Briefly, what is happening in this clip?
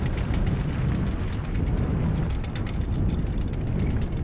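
Wind rushing over the microphone and a dog-racing rig's wheels rolling and rattling over a rough forest track while a husky team pulls it at speed: a loud steady rumble with a fast clatter of ticks above it.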